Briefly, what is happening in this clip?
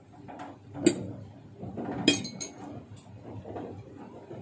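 Metal fork clinking against a bowl while noodles are eaten.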